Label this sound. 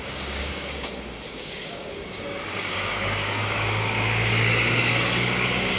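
vehicle engine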